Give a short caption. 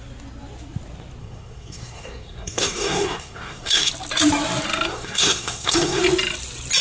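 Iron hand pump being worked by its handle, giving a series of sharp clanks in pairs with each stroke, and water gushing from the spout onto fish in a plastic basket.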